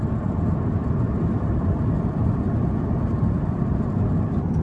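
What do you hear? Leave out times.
Airbus A350-900 cabin noise in flight: a loud, steady rush of airflow and engine noise, strongest in the low range.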